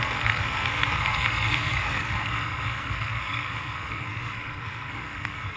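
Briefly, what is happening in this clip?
Dirt bike engine running on a trail ride, revving under way and loudest in the first part.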